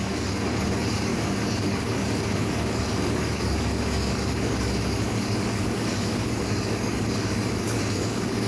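Chilled water carbonated to 2.85 volumes of CO2 pouring from a bar tap into a pint glass: a steady hiss of the pour that stops near the end.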